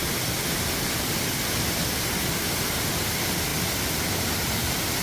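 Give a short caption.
Steady, loud rush of a tall waterfall in heavy flow plunging into its pool at close range, a dense even wash of falling water.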